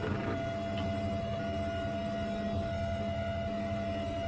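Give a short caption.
A Windows system sound heavily distorted by stacked audio effects, turned into a steady droning hum with several held tones.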